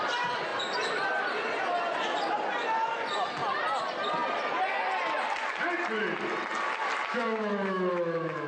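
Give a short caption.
A basketball being dribbled on a hardwood court, with the steady voices of an arena crowd around it.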